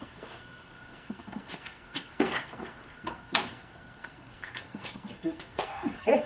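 Scattered sharp plastic clicks and taps as spoiler clips and caps are handled and pushed into the open trunk lid of a 2019 Dodge Charger. The clicks are loudest and closest together about two and a half to three and a half seconds in, and low voices come in near the end.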